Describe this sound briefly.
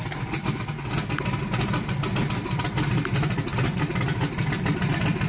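Small-block V8 on E85 fed by a blow-through CSU carburetor, cold-starting with no choke.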